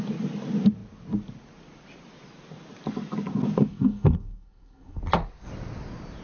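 Hands rubbing and pressing a stick-on convex blind spot mirror onto a car's side mirror glass: a steady rubbing sound, then a series of clicks and knocks, and one sharp knock near the end.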